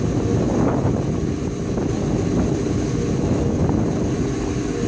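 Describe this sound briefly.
Twin Caterpillar 16-cylinder turbocharged diesels of a Damen ASD 2411 harbour tug running under way, heard on board as a loud steady drone with a faint hum, with wind buffeting the microphone.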